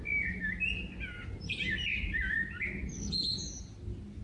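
Songbird singing faintly: a run of short chirping and warbling phrases that stops about three and a half seconds in.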